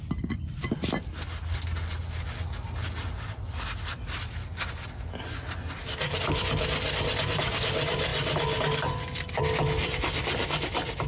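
A rag scrubbing back and forth on a bare steel wheel hub face, a rhythmic rubbing that grows louder past the middle and stops just before the end. Before it, quieter brushing of grease onto a brake caliper bracket, with a couple of sharp clicks.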